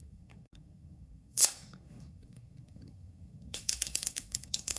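Packaging of a phone box being handled and opened: one sharp crack about one and a half seconds in, then a fast run of crackling clicks near the end.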